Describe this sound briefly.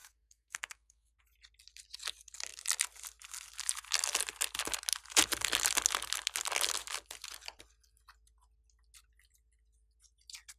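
Glossy slime being pressed, squeezed and stretched by hand, giving sticky crackling and popping in bursts.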